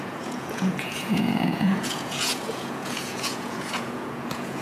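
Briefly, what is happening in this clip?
Small white paper cards being shuffled by hand: soft, irregular paper ticks and rustles.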